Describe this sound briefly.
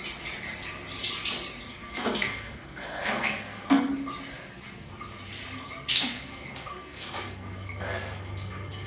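Water poured from a dipper out of a plastic bucket, splashing over a person and onto a tiled bathroom floor in several separate pours.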